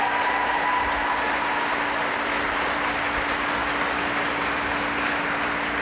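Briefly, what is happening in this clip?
Spectators applauding and cheering after an ice dance performance.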